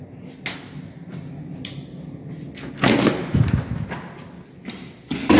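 An interior door worked by its lever handle: a clattering of latch and door about two and a half seconds in as it is opened, then a louder bang near the end.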